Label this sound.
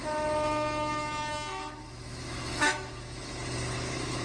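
locomotive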